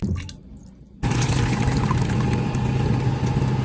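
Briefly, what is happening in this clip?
Water running from a tap onto cut vegetable stem pieces in a metal mesh strainer.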